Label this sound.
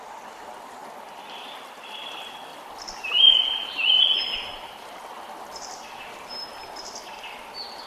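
bird calls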